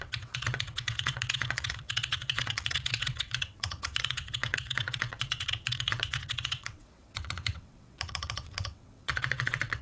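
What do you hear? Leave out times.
Typing on a GHS.RAR 75% custom mechanical keyboard.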